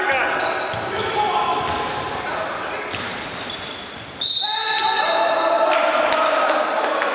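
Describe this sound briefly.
Basketball game in a reverberant sports hall: a ball bouncing on the wooden court, short high squeaks of sneakers, and players' shouts.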